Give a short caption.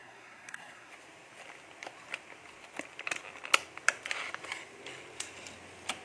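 Cardboard and plastic packaging being handled as a small box is opened and a phone stand in a clear plastic blister pack is slid out.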